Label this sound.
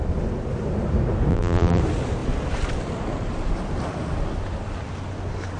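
surf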